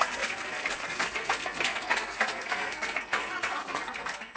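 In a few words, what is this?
crowd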